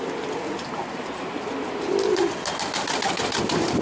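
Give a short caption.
Kelkit crested pigeons cooing over and over, with several bursts of rapid wing flapping.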